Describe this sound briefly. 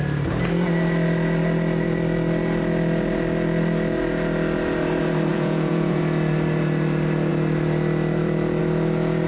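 Yamaha YZF-R3's parallel-twin engine running through an Akrapovic full-system exhaust while riding, holding steady revs.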